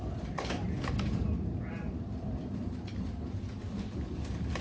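Narrow-gauge railway carriage running slowly, a steady low rumble heard from inside the carriage, with a few sharp clacks: two about a second in and one more near the end.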